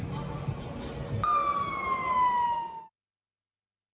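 Emergency-vehicle siren cutting in abruptly about one and a half seconds in, a single clear tone falling slowly in pitch, over muffled voices and background noise. All sound cuts off suddenly about three seconds in.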